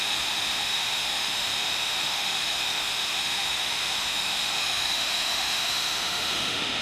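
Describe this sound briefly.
F-35B Lightning II's F135 jet engine running at ground idle: a steady high-pitched whine over a broad rushing roar.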